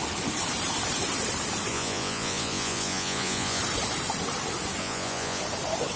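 Steady rush of muddy floodwater pouring across a road.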